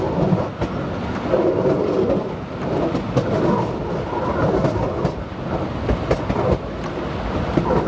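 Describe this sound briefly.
Narrow-gauge passenger car rolling along the track, heard from its open rear platform: a steady rumble with irregular clattering of the wheels over the rails.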